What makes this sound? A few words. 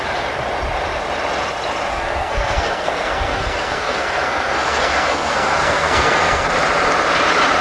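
diesel locomotive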